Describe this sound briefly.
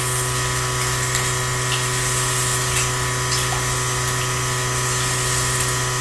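Steady electrical hum.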